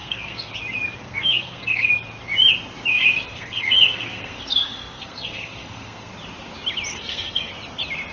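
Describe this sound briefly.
Backyard songbirds chirping: many short, quick chirps repeated through most of it.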